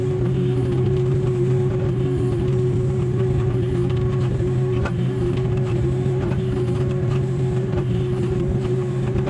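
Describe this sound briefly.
Takeuchi TB285 mini excavator's diesel engine running steadily while the arm digs and lifts soil, heard from inside the cab, with a few faint clicks.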